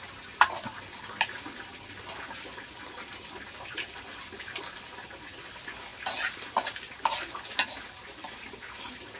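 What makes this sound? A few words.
dishes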